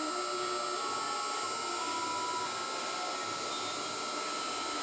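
CNC router running: the spindle whines at a steady pitch over a steady whir, while the axis stepper motors sing at pitches that jump up and down every second or so as the engraving bit moves across the board. The bit has stopped marking the board, which the operators take to be out of level and lifting.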